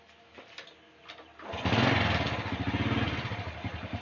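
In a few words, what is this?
motorcycle engine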